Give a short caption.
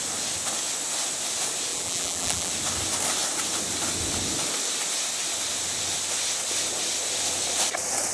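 Steady high hiss outdoors.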